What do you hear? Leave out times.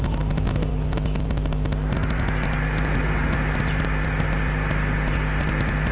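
Steady electrical hum under a hiss of background noise.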